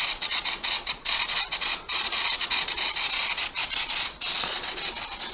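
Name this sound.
ghost box app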